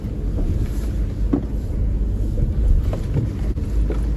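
Steady low in-cabin rumble of a Suzuki Jimny 5-door's 1.5-litre K15B four-cylinder engine and drivetrain as the car moves slowly, with a few faint knocks about one and a half seconds in and again around three and four seconds in.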